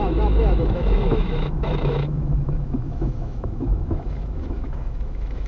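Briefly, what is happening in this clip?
Low rumble of a car driving in city traffic, heard from inside its cabin, swelling and easing with speed, with voices underneath.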